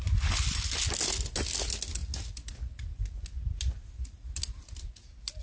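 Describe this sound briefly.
Tent pole sections clicking into place as a shock-corded tent pole is assembled.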